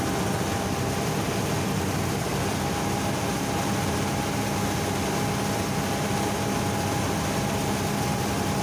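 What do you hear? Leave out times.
Bizon Z020 combine harvester running under load while cutting wheat, heard from the driver's seat: a steady engine-and-machinery drone with a constant high whine running through it.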